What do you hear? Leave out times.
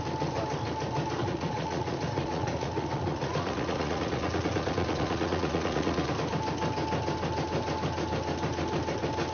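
Computerized home embroidery machine stitching a design: a fast, steady needle rattle over a motor whine.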